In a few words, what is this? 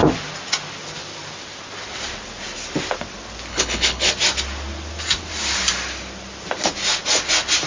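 masking tape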